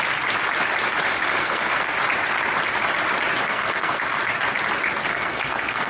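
A congregation applauding: many hands clapping at once, starting all together and holding steady.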